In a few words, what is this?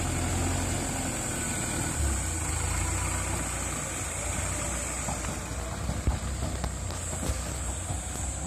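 backhoe loader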